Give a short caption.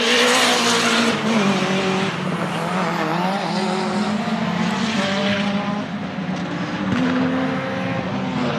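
Renault 5 GT Turbo's tuned 1.4-litre turbocharged four-cylinder engine at full race effort, its pitch climbing under acceleration and dropping sharply on lift-off and downshifts several times.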